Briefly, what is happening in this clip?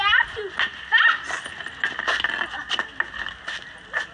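Street hockey sticks knocking against a ball and the asphalt, a string of sharp, irregular clacks.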